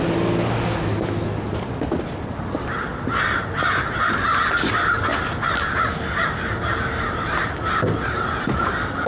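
Crows cawing over and over. Near the end come footsteps on wooden porch steps, a few knocks about half a second apart.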